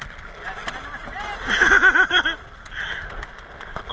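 A man's voice calls out briefly about halfway through, over a steady rush of wind and choppy water around a small open boat.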